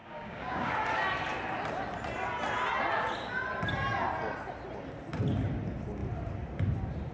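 Crowd voices in a gymnasium, then a basketball bounced twice on the hardwood floor, about a second and a half apart, each bounce echoing in the hall.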